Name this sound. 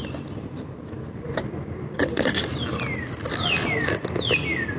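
paper tag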